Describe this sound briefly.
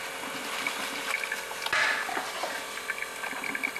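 Mr. Coffee latte maker brewing.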